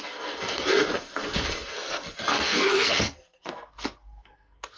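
Cardboard packing being handled and pulled out of a cardboard shipping box, its flaps and inserts scraping and rubbing, in two bouts with the louder one about three seconds in.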